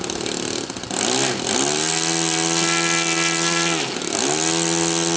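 A Saito FA-62 four-stroke glow engine on an RC model plane, running and then revved up about one and a half seconds in to a steady high pitch. Just past the middle it is throttled back briefly, then revved up again and held.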